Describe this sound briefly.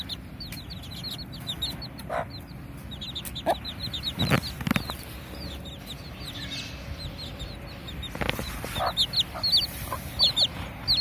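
Chicks peeping continuously in short, high, falling notes, with an adult hen clucking low now and then. A few sharp knocks stand out above the peeping.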